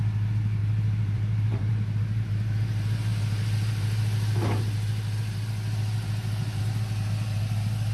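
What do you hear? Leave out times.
6.0-litre GM Vortec V8 with a Brian Tooley Racing Stage 3 truck cam, headers and MagnaFlow exhaust, idling steadily with an even, pulsing exhaust note.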